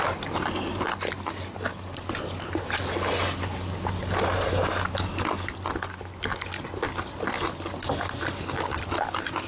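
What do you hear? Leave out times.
Close-miked eating sounds from several people: biting and chewing braised mideodeok (sea squirts), noodles and rice, with many short clicks of chopsticks against dishes and now and then a louder slurp.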